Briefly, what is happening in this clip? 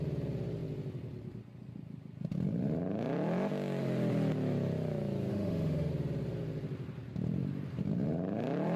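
2013 Hyundai Genesis Coupe's 3.8 V6 through an Ark header-back exhaust, revved repeatedly at standstill: about ten blips, each climbing quickly and falling back slowly to idle.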